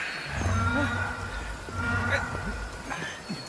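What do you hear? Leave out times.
Short human vocal sounds such as grunts and exclamations, with faint short high chirps.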